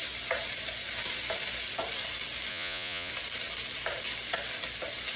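Green peas and onions sizzling in an electric skillet while a wooden spatula stirs them, scraping and knocking against the pan about twice a second.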